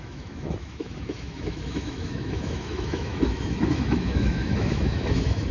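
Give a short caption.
CSX freight locomotive's air horn sounding a chord of several tones: one short blast.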